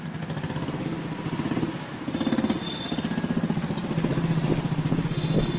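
A motor vehicle engine running steadily in the street, with a rapid low pulse.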